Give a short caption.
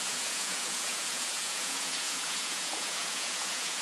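Steady rush of a low-flow waterfall, thin streams of water splashing down a sandstone face into a shallow pool.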